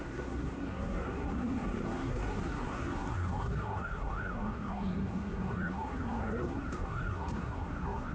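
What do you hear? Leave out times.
Emergency vehicle siren on a fast yelp.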